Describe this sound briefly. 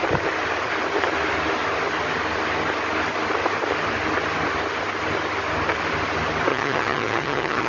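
Electric fan running steadily.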